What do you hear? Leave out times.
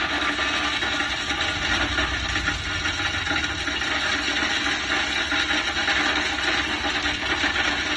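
Crushed rock pouring out of a dump truck's open tailgate onto pavement, a dense rattling clatter of stones over the truck's running engine.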